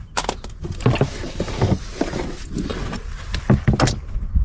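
Engine oil draining from a Tohatsu MFS20 outboard's sump once the drain plug is out, with a run of irregular knocks and clinks from handling the plug and tools.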